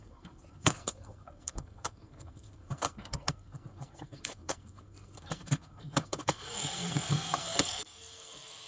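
Laptop keyboard being pressed down into its bay by hand: a run of irregular sharp plastic clicks as the keyboard and its keys are pushed home. About six and a half seconds in comes a loud hiss lasting about a second and a half.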